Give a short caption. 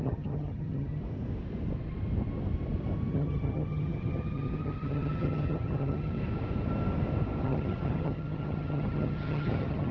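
Airbus A330 twin-engine jet airliner on its takeoff run.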